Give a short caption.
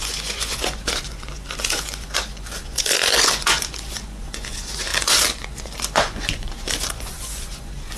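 Plastic shrink-wrap being torn and peeled off a cardboard CD sleeve, crinkling and crackling in fits and starts.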